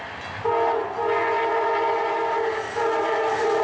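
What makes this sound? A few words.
train horn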